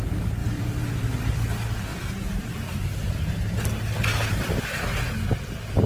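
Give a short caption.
Vehicle engine and road noise heard inside a moving car's cabin: a steady low drone.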